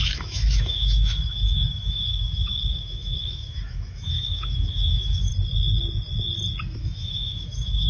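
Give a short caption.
Insects trilling steadily at a high pitch, with a faster, fainter trill above it, over a constant low rumble and scattered small clicks and rustles.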